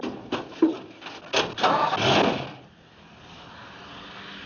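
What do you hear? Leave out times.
Pickup truck driving off fast.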